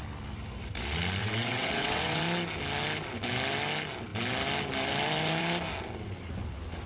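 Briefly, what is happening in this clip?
Demolition derby truck's engine with open headers, heard from inside the cab. It is revved up and down in repeated rising sweeps.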